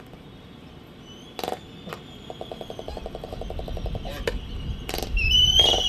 United States Minor Outlying Islands - Laysan albatross dancing ...
Sand Island ... Midway Atoll ... laysan albatross dancing ... Sony ECM 959 one point stereo mic to Sony Minidisk ... background noise ...